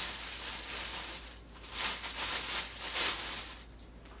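Plastic packaging rustling as it is handled, in two long swells that ease off near the end.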